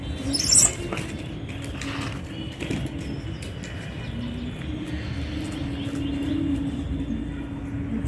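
A brief rustling swish about half a second in, over a steady low background hum.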